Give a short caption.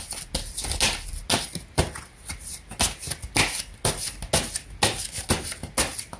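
A deck of tarot cards being shuffled by hand.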